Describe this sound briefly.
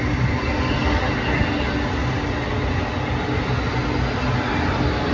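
Amtrak Acela Express trainset passing at speed.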